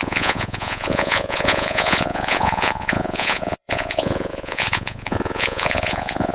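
Plastic blister packaging and cardboard backing of a toy furniture playset crinkling and clicking as it is handled, with many sharp clicks. The sound cuts out briefly a little past halfway.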